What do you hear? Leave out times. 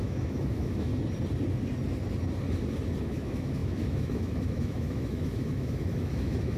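Freight cars of a CSX mixed manifest train rolling past close by at speed: a steady, loud rumble of steel wheels on rail.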